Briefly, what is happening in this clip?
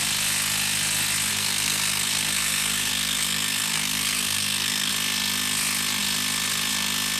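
DeWalt DCF894 cordless 1/2-inch impact wrench hammering without a break as it drives a 10-inch lag screw into a wooden log round.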